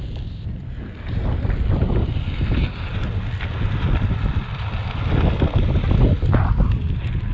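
Wind buffeting the microphone in gusts over a low rumble of a Onewheel's tyre rolling on asphalt. Faint voices come through about five to seven seconds in.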